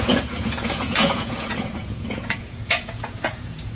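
Lit charcoal briquettes clattering out of a metal chimney starter into a kettle grill, with scrapes and knocks of metal as the coals are pushed out. A run of sharp clanks, the loudest about a second in and near three seconds.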